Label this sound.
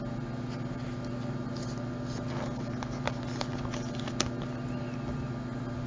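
trading cards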